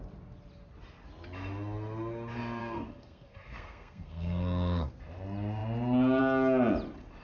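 Cows mooing in a barn: three moos, a long one, a short one, then a longer, louder one near the end.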